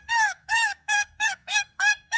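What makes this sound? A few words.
cockatoo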